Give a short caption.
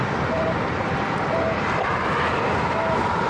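Steady freeway traffic noise.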